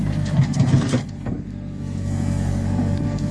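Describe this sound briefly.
JCB backhoe loader's diesel engine running under load with a steady whine, as the backhoe bucket digs a ditch through stony ground and stones clatter and scrape.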